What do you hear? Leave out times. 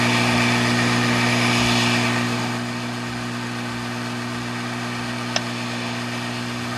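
Hot air rework station blowing onto the logic board to desolder the U2 Tristar charging chip: a steady blower hum under an airy hiss.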